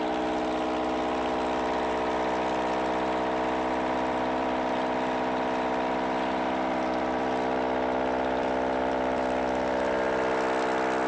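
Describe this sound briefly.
Freshly rebuilt Honda D16Y8 1.6-litre SOHC VTEC four-cylinder engine idling steadily on its first run after the rebuild. It is a loud, even drone with no change in speed.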